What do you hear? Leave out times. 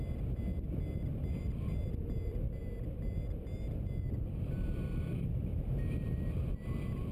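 Wind buffeting the camera microphone in flight under a paraglider, with a variometer beeping in short repeated tones throughout. The beep pitch shifts up and down as the climb rate changes, a sign the glider is in rising air.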